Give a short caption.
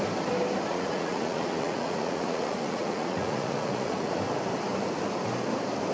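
Rushing river water: a steady, even noise.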